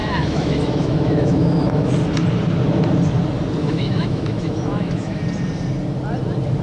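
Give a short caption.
A steady, low droning hum made of several even pitched tones, like an engine running.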